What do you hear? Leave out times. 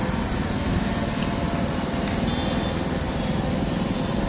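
Steady outdoor city ambience: a low, even rumble of distant traffic and wind, with no distinct events.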